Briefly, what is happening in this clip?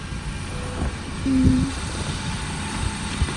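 Hands sorting through clothing.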